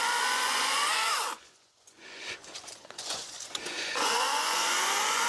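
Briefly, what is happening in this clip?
Wild Badger Power 40-volt battery electric chainsaw cutting branches in about a dozen short bursts, the trigger squeezed and released between cuts. The motor's whine rises in pitch as it spins up, and it cuts off sharply at each release.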